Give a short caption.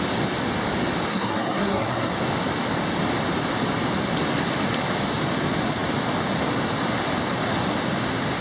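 Loud rushing whitewater of a river rapid, heard close up from a kayak running the drop.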